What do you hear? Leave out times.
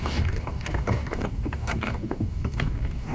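Plastic sit-on-top fishing kayak being handled: scattered knocks, clicks and rattles of the hull and gear, over a steady low rumble.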